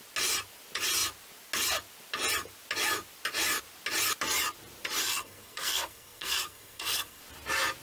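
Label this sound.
hand file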